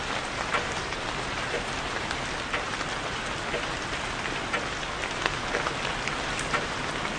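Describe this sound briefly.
Steady rain falling, an even hiss with many small, irregular drop ticks.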